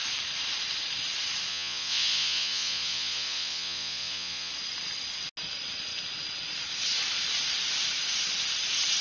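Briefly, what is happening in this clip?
Squid sizzling and hissing on a hot flat stone over a wood fire, swelling louder in stretches as the pieces are turned with a stick.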